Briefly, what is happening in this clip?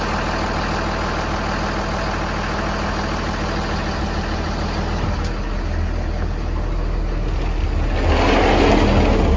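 Tool truck's engine idling with a steady low hum.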